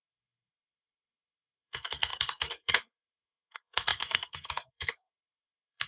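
Computer keyboard typing: after about two seconds of silence, a quick run of keystrokes ending on a firmer keypress, then a second short run about a second later, and a third starting near the end.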